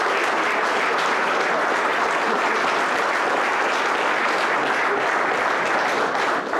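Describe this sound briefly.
A roomful of people applauding steadily.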